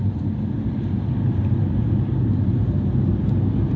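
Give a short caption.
Car engine and road noise heard from inside the cabin while driving, a steady low rumble.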